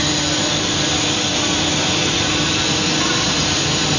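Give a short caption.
The Nantes mechanical elephant running, giving out a steady loud hiss over a low hum.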